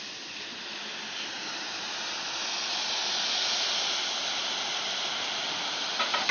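Steady rushing hiss from a small submerged arc welding head and its flux feed running along a steel plate, growing a little louder about two and a half seconds in. Three short sharp clicks come near the end.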